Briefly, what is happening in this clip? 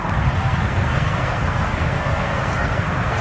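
Steady low rumble of distant vehicle noise, even throughout, with a few faint bird chirps over it.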